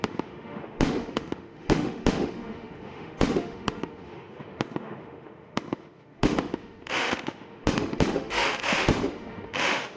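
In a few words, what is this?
fireworks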